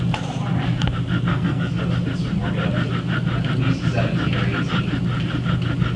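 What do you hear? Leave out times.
A steady low hum, with faint voices in the background and a faint rapid crackle.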